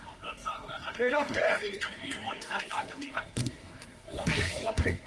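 A football being kicked: three sharp thuds, one about three and a half seconds in and two close together near the end, with players' shouts in between.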